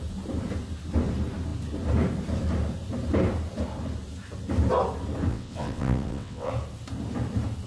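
Vegetable pieces being laid onto a hot barbecue grill: a series of irregular light knocks and clunks, about seven in all, over a steady faint sizzling hiss.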